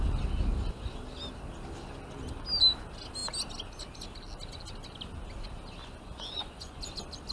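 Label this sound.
finch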